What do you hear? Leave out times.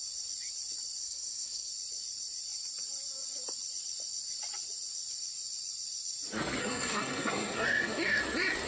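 Steady high-pitched insect chorus with an even pulse.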